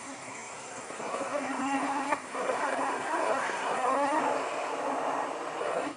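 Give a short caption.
Electric immersion (stick) blender running in a glass bowl of raw eggs, whisking the whole eggs together.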